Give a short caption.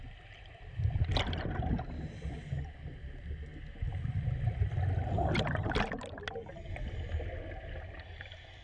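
Scuba regulator breathing heard underwater.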